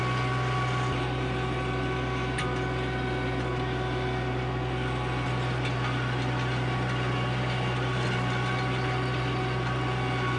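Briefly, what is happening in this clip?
Summit TX25 compact tractor's diesel engine running steadily under load as it drags a box ditcher through the soil, a constant drone with no change in speed.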